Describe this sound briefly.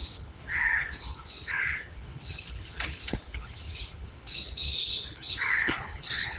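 Crows cawing in short, harsh calls, several in a row, over small birds chirping rapidly and high-pitched throughout.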